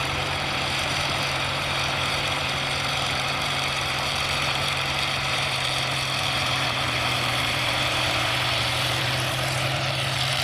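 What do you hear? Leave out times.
Allis-Chalmers farm tractor's engine running steadily at high revs under load as it drags a weight-transfer pulling sled down the track.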